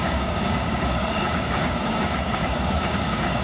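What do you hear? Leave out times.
Freight train passing close by behind an electric locomotive: the wagons' wheels running on the rails in a steady, loud rush that does not let up.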